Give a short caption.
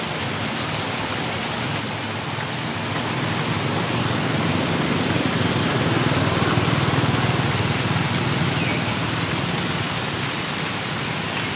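Steady outdoor hiss, with a motorbike passing close by.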